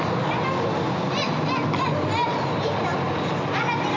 Av Calle, Bogotá, Colombia - Park in wetland in Bogota
Children's park in Bogota in a wetland Between 2 avenues with kids laughing and screaming, this place three fundamental sounds like the wind, light metal hits against floor (cars passing by fast) and traffic. We can hear also some sound signs like hanging bells that sound with strong wind, children scream, children's toys hitting the floor and a small car horn. Also for some sound marks, we can hear the kids voices, their steps, and birds in the wetland.